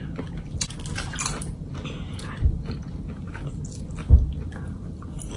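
Popcorn being chewed, with faint crunches and small clicks. There are two soft low thumps, about two and a half and four and a half seconds in.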